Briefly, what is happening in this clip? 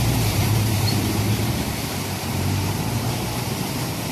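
Canal express boat's diesel engine: a lower, uneven engine sound with water noise at the pier.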